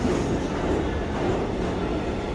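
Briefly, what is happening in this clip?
R160 subway train pulling into an underground station and running along the platform as it slows, a steady rumble with wheels clicking over rail joints.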